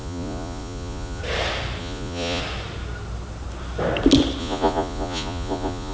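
Handling a crimping tool and butt connector on thin wires: soft rustles, then a sharp click about four seconds in, followed by a run of small quick clicks.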